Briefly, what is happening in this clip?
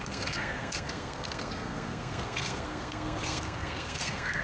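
Vegetable peeler scraping the skin off a raw red-skinned potato.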